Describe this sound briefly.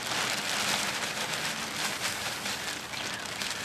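Dry arugula seed stalks crushed and shaken by hand inside a plastic sheet over a bucket: a steady crackle and rustle of brittle pods breaking open to release their seed, with plastic crinkling.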